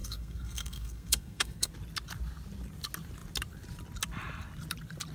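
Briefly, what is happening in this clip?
A person chewing crunchy fruit.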